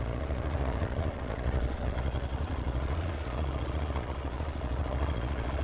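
Honda NC750X DCT motorcycle's parallel-twin engine running steadily at low revs with a fast, even low throb, as the bike rolls along a dirt forest track.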